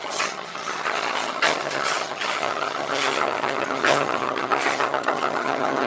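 Footsteps and camera handling while walking, with a steady low engine hum setting in about three seconds in.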